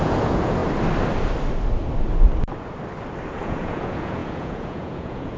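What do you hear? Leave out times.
Ocean surf washing onto a sandy beach in swelling surges, with wind rumbling on the microphone.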